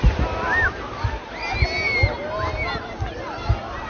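Distant, indistinct voices of people outdoors, with soft low thuds of the walker's footsteps on the path at an irregular pace.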